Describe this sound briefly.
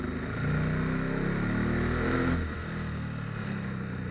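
KTM 1290 Super Duke R's big V-twin engine under way, rising in pitch in about four strong accelerations and dropping back as the throttle closes between them.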